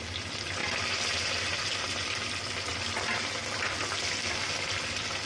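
Chopped onion, green chillies, coriander and mint sizzling in hot oil in an aluminium pressure cooker as they are sautéed, stirred with a steel spoon that scrapes and taps against the pot a few times. The sizzle grows louder about half a second in.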